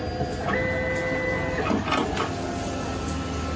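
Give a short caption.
Rhinotec cutting plotter at work cutting sticker sheets.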